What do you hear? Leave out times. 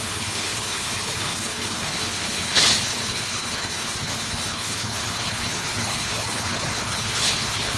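Steady low hum of a powered-up Platino 1530 CO2 laser cutting system, broken by a few sharp clicks.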